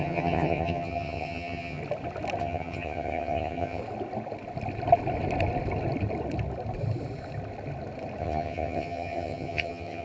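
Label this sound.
scuba bubbles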